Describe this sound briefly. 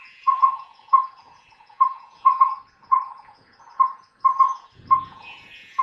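Collared owlet hooting: short mellow whistled notes at one pitch, in quick pairs and small groups repeated without a break. A steady high insect trill and the chirps of other birds run behind.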